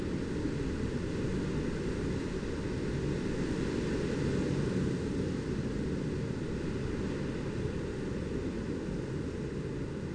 church, migojnice, slovenija - stony water font
Griže, Slovenia, 15 February 2014